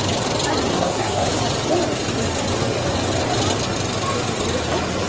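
Outdoor amusement-park ambience: indistinct voices of people nearby over a steady low hum and hiss, while a drop-tower ride's gondola climbs.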